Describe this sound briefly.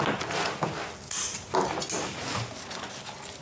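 Irregular knocks, taps and clatter of sugar candy and hand tools being handled on a hard candy-making worktable.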